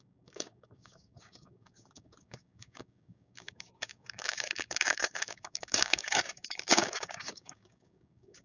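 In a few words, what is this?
card pack wrapper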